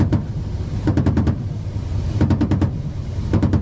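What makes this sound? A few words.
helicopter cannon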